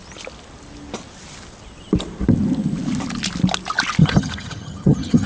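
Hands sloshing and slapping in shallow muddy water: quiet for the first two seconds, then a wet slosh followed by a string of short slaps and plops.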